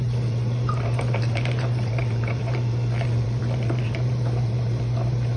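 French Bulldog mouthing and chewing on a plastic baby toy, with faint scattered clicks and smacks, heard over a steady low hum.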